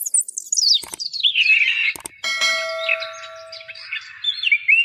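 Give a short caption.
Birds calling in quick chirps and rolling notes.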